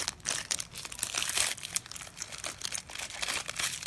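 Crinkly toy wrapping rustling and crackling in the hands as small surprise pieces are unwrapped, in quick irregular crackles.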